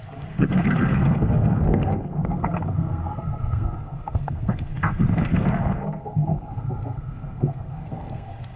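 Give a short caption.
Scuba diver breathing through a regulator, heard underwater.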